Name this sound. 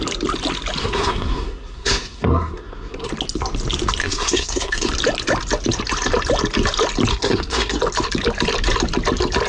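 pouring water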